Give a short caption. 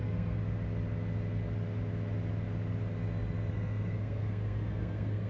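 Helicopter in flight, heard inside the cabin: a loud, steady drone of rotor and engine with a thin, steady high whine.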